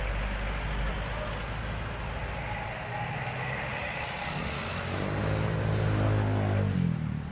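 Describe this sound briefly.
Road traffic on a wet road.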